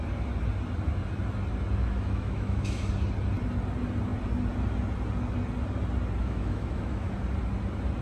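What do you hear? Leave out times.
A steady low mechanical drone.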